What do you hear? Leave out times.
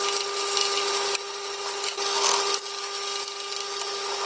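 Metal lathe running with a twist drill cutting into a grade 316 stainless steel block held in the four-jaw chuck: a steady machine whine with cutting noise over it, dipping briefly a couple of times.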